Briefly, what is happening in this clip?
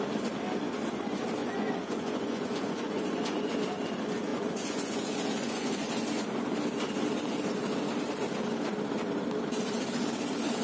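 A boat's engine running steadily with an even low drone, heard on board while under way.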